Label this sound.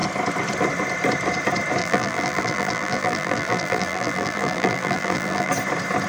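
meat grinder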